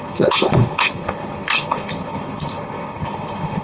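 Several soft, scattered computer mouse clicks against near silence.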